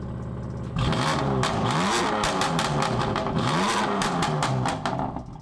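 BMW M4's S55 twin-turbo straight-six, running an MHD Stage 1 pops-and-bangs map with the exhaust flaps open, idling and then revved hard about a second in. The revs rise and fall twice, with rapid crackles and pops from the exhaust on the overrun, and it drops back near the end.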